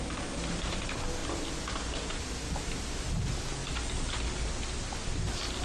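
Typing on a computer keyboard: irregular runs of short key clicks.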